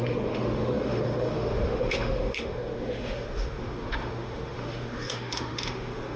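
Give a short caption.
Knife filleting a whole cobia.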